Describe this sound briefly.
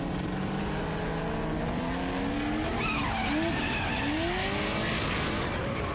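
Turbocharged Mazda Miata four-cylinder and another car revving through a tandem drift, with tires squealing.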